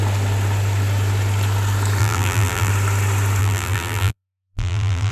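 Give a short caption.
Chicken stew simmering in a pan: a steady bubbling hiss of the sauce over a constant low hum.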